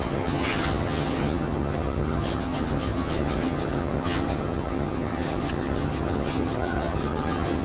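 White eraser rubbing a pencil line off drawing paper: quick scratchy rubbing strokes with three louder swipes, about half a second in, near the middle and near the end, over a steady faint hiss.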